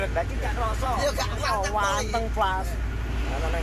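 People's voices talking over the steady low rumble of a moving vehicle, heard from inside the cabin.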